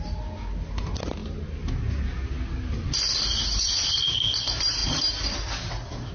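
A few light clicks and clinks of a small toy ball being batted across a tiled floor by cats, over a steady low rumble.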